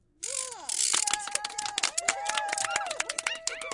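A few voices give an impressed 'ooh' that rises and falls, then long held cheering tones over fast hand clapping, as an audience reacting with delight.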